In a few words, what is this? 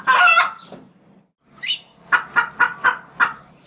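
ice cubes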